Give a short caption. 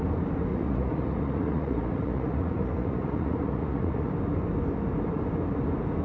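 Cabin noise of an Airbus A320neo with CFM LEAP-1A engines in descent, heard from a seat over the wing: a steady rush of airflow and engine noise with a steady low hum.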